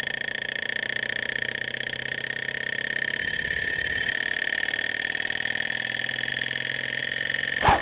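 Small alcohol-fired model Stirling engine running steadily on its own after a hand push to start it: a fast, even mechanical chatter from its flywheel and linkage with a steady high whine.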